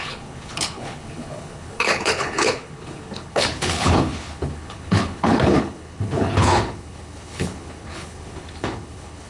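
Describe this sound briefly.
Kitchen handling sounds.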